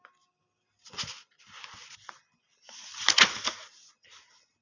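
Paper rustling in a few short bursts, as book pages are handled and turned; the longest and loudest comes about two and a half seconds in.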